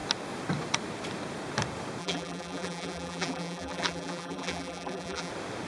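Steady hiss of heavy rain, with irregular sharp ticks and clicks over it, roughly one or two a second.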